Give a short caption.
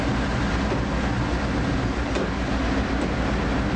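Passenger ferry's diesel engine running steadily under way, a loud low hum with rushing noise over it.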